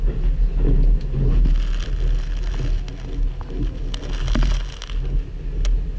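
Electric train running slowly over pointwork, heard inside the driver's cab: a steady low rumble with a few sharp clacks as the wheels cross the switch rails.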